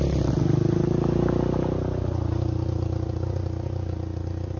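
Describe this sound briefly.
Honda Ape 100's small single-cylinder four-stroke engine running steadily as the motorcycle rides along a gravel track.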